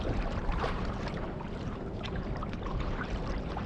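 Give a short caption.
Water lapping and trickling against a paddleboard on calm sea, with many small splashes and drips close by and a faint low rumble underneath.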